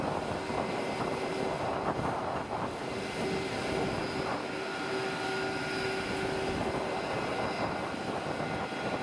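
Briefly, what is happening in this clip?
Airbus A320-232's twin IAE V2500 turbofan engines running as the jet lands and rolls out along the runway: a steady jet rush with a held whine.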